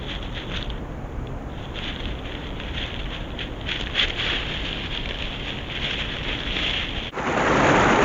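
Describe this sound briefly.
Mountain stream running over rocks at a ford.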